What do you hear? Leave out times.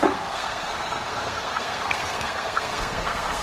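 Water running steadily from a garden hose, splashing into a plastic bucket and over a mesh bag of soaked pea seeds in a steel sink, with irregular splashes and handling knocks.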